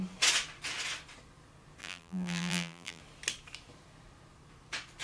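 Coloured pencils being handled and shifted against each other, rattling and clicking in several short bursts. Two brief low hums come at the start and about halfway through.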